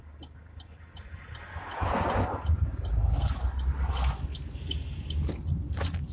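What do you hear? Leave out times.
Inside a car.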